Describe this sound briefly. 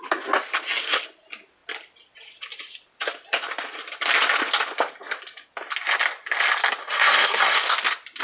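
Hands rummaging through a zippered makeup bag.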